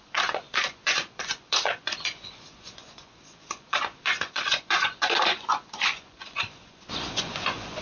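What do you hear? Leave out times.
A tarot deck being shuffled by hand: quick, irregular clicks and rustles of the cards against each other.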